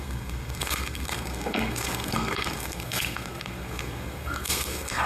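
Scissors snipping into a rubber pineapple-shaped squishy toy while fingers squeeze it: rubbery crinkling and scraping broken by several sharp clicks, the loudest near the middle and again towards the end.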